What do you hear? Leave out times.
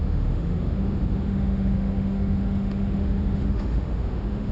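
Steady rumble and hiss of a moving vehicle heard from inside.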